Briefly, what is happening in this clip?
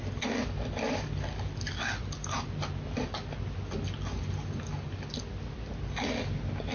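Crisp veggie straws bitten and chewed close to the microphone.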